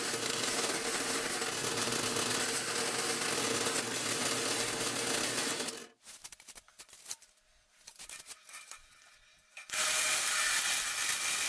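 Drill press running and boring 1 1/4-inch holes in plywood with a Forstner bit, a steady motor hum with cutting noise. About six seconds in it drops away to a few light clicks for about four seconds, then steady drilling resumes.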